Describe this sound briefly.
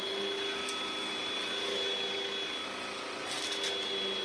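Hoover upright vacuum cleaner running steadily on carpet, its motor and brushroll giving a constant whine.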